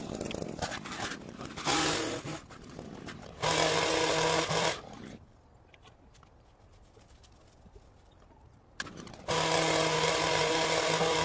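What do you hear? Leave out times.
Long-reach pole hedge trimmer running in repeated bursts.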